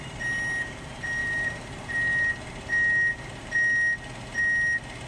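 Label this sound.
back-up alarm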